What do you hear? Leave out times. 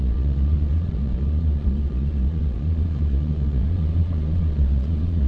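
Steady cabin noise of a jet airliner in flight, heard from a window seat: a deep, even rumble of engines and rushing air with a thin, steady whine over it.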